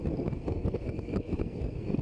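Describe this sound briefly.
Steady low wind rumble on the microphone of a BMW K1600 GTL motorcycle riding at road speed, with the bike's inline-six engine running underneath.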